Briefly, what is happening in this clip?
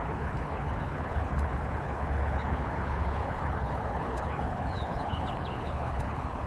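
Airbus A320's IAE V2500 jet engines, heard at a distance during the landing rollout.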